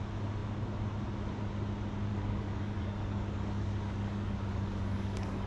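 Steady rushing noise of fast river current with a low, even hum underneath; near the end two sharp clicks, the second louder.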